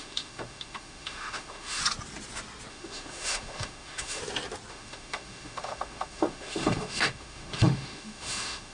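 Scattered light clicks and knocks from handling an amplifier's metal chassis and a screwdriver working the screws of its bottom panel, with a few louder knocks, one of them a dull thump, near the end.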